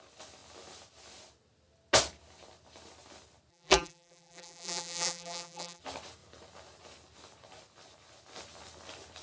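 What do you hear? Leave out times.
Hands handling small parts (a plastic piece, magnets and thin wire) on a tabletop: faint rubbing and fiddling.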